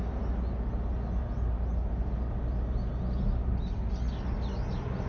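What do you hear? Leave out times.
Steady low rumble of a car's engine and tyres heard from inside the cabin while driving.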